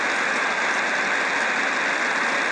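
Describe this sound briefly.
Niagara's Horseshoe Falls pouring over the brink: a steady, unbroken rush of falling water.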